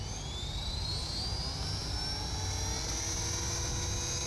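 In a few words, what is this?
RC helicopter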